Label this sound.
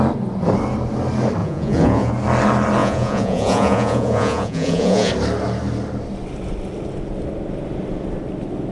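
speedboat engine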